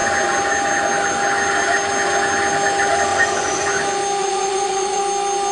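Four-spindle 4-axis CNC router carving wood, the spindle motors giving a steady whine. The cutting noise of the bits in the wood is stronger for the first four seconds or so, then eases off.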